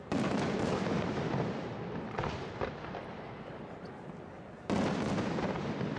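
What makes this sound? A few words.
fireworks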